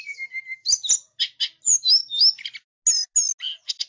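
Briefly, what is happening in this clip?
Male hill blue flycatcher (sulingan gunung) singing loudly: fast runs of clear whistled notes that slide up and down in pitch, in phrases separated by short pauses.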